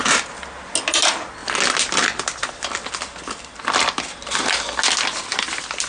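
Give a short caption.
Plastic vacuum-seal bag crinkling in irregular bursts as it is cut open, torn and peeled back from a slab of marinated meat.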